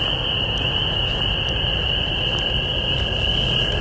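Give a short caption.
A steady, high-pitched chorus of calling animals that runs unbroken, with a low hum beneath it.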